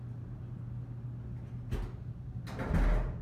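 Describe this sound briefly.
A door being opened and slammed shut: a short click.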